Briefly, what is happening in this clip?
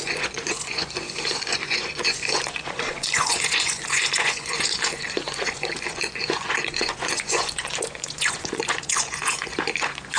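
Close-miked chewing of spicy kimchi stew with Spam, tuna and rice: wet mouth sounds and crunching of kimchi.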